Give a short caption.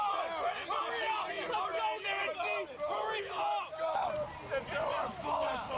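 A group of people shouting and yelling at once, with many voices overlapping loudly and no clear words.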